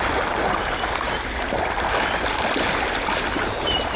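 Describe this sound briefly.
Black Labrador retriever wading and splashing through shallow creek water with a Canada goose in its mouth, the goose's spread wings dragging in the water, over the steady run of the creek.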